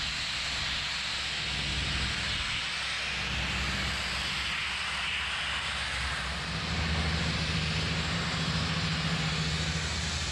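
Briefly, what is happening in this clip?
Vapor blasting nozzle spraying a steady, loud jet of water, abrasive media and compressed air onto concrete, etching the surface. A low steady hum runs underneath.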